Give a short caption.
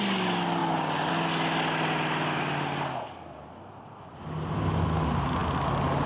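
V8 muscle car engines running loudly.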